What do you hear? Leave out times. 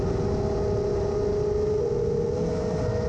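Quadcopter motors and propellers whining steadily, several tones shifting up and down in pitch as the throttle changes, over a low rush of wind.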